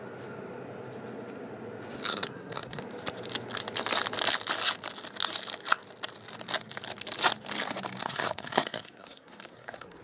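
Foil trading-card pack wrapper being torn open and crinkled by hand. A dense run of sharp crackles and rips starts about one and a half seconds in and lasts until near the end.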